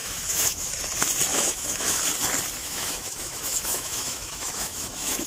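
Lightweight tent fabric rustling and crinkling as it is folded and rolled up by hand for packing, in a run of soft irregular swishes with a louder rustle near the end.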